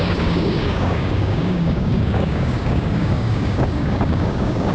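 Jet ski running at speed over choppy water: a steady low engine hum under heavy wind buffeting the microphone, with hull slaps and spray.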